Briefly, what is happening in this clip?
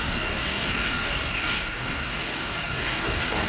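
Woodmaster WM-S260 high-speed defect-trimming cut-off saw line running.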